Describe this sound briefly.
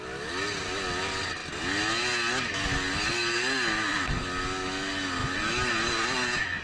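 Enduro dirt bike engine, heard up close from the bike, revving up and down again and again as it is ridden over rough off-road trail.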